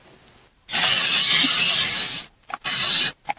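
A spray bottle squeezed while nearly out of water, hissing in a long burst and then sputtering in a shorter burst and a few brief puffs.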